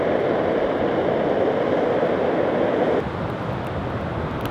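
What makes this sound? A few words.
frying pan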